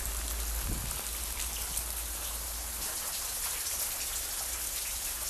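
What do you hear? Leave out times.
Steady rain falling.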